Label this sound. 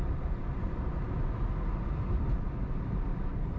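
car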